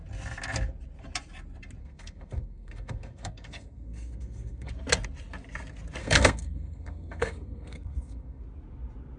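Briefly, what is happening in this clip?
Irregular clicks, knocks and light metallic rattles of a car radio's metal-cased unit being handled in its dashboard opening, over a low steady hum.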